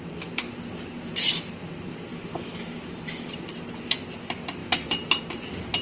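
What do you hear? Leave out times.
A small metal hand trowel scraping and tapping in soil and manure inside a clay pot.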